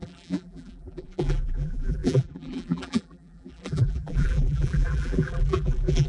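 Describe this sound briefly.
Unboxing handling noise: cardboard box and inner packaging knocked and slid about in irregular thumps and scrapes.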